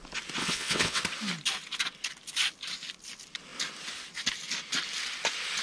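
Irregular crunching and scraping of snow and slushy ice as a tip-up is handled at an ice-fishing hole, with a sharp knock about a second in.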